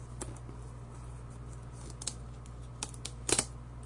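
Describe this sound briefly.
Trading-card packaging and cards being handled: scattered sharp clicks.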